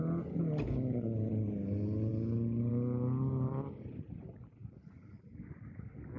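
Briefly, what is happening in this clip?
Mazda MX-5's four-cylinder engine revving hard as the car is thrown round an autotest course.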